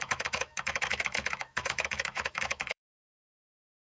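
Rapid computer-keyboard typing, a quick run of clicking keystrokes. It comes in two runs with a brief pause in between and stops abruptly about three seconds in.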